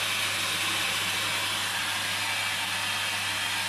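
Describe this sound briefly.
Hoover Dynamic Rapid 14 front-loading washing machine's drum motor starting abruptly and running steadily, with a low hum and a hiss of water and laundry in the turning drum.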